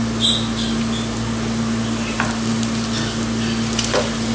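Chopped onion, green chilli and curry leaves frying gently in oil in a pot: a soft, steady sizzle over a constant low hum, with a few light clicks.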